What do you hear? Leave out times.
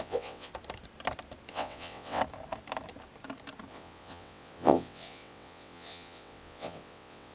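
Irregular small clicks and ticks of a hand screwdriver turning screws into a hoverboard's plastic shell as it is put back together.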